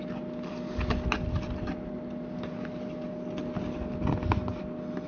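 Scattered light clicks and taps of hands handling a white cardboard product box and its inner flap, over a faint steady electrical hum.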